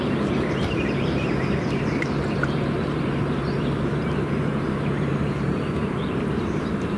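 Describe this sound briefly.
Steady outdoor lake ambience with scattered short bird chirps, and a faint low hum at times.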